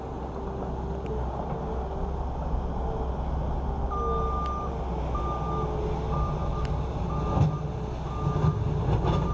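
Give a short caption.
New Holland L230 skid steer's diesel engine running steadily, with its reverse alarm beeping in several runs as the machine backs up. A few sharp knocks come through along the way.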